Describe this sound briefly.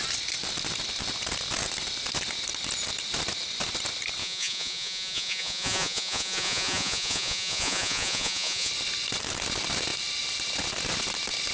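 Plastic and paper shopping bags rustling and crinkling as groceries are lifted out of them, a dense run of sharp crackles over a steady hiss.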